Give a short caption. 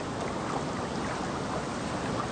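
A steady, unbroken rush of water noise with its weight in the low and middle range.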